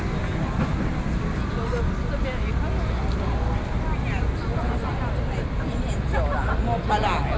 Taipei, Taiwan - protest
Walking through the site in protest, People and students occupied the Legislature